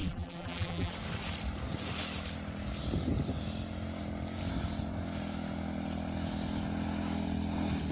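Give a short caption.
A 2x2 all-wheel-drive motorcycle's engine runs steadily as the bike wades through shallow water, with water churning around the wheels.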